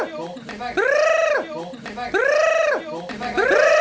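A high, pitched call that rises and falls in a single arch, repeated at very even spacing about every 1.3 seconds like a loop, three times. Near the end two copies overlap.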